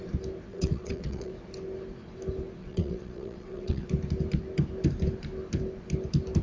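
Typing on a computer keyboard: irregular keystrokes in uneven runs, over a faint steady hum.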